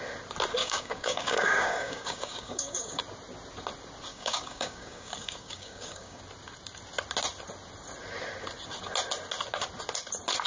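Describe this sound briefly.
Product packaging being torn and cut open by hand, with crinkling and scattered short, irregular clicks.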